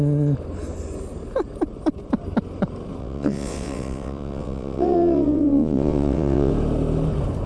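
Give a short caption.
Motorcycle engine running while riding along a rough country road.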